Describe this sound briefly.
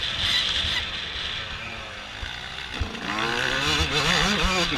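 Yamaha YZ125 two-stroke motocross bike engine under the rider, racing on a sand track.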